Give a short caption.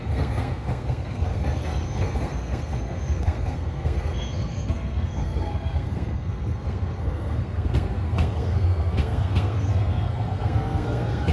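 JR East E231-series electric commuter train pulling out of a platform: a steady low rumble.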